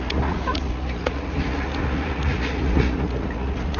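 Sleeper train running, heard from inside a carriage of bunks: a steady low rumble with scattered light clicks and knocks.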